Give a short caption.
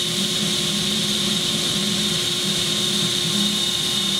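Cordless drill-driver running steadily, spinning a 320-grit hook-and-loop sanding disc with a knife blade held against it: a constant motor whine over the hiss of the abrasive on the steel as the edge is polished.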